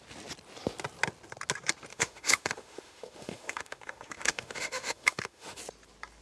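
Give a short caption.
Irregular clicks and metallic handling noises of a pump-action shotgun being loaded with shells.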